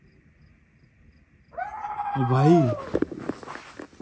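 Over a faint steady insect hum, a long unidentified call starts about two seconds in, high-pitched and falling as it goes. A man's low voice sounds beneath it.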